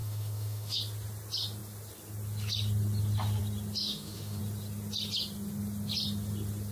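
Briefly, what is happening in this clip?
Sparrows chirping.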